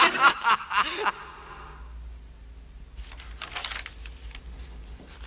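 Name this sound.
pen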